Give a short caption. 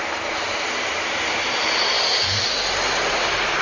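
00 gauge model trains running on sectional track, their small electric motors whirring and wheels rattling over the rail joints.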